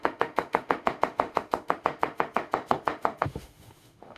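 Ken Kageura nakiri (a thin, double-bevel Japanese vegetable knife) chopping celery on a wooden cutting board, at a fast, even rhythm of about eight strokes a second. The chopping stops a little after three seconds in. Then come a couple of soft knocks as the cut slices are scooped up on the blade.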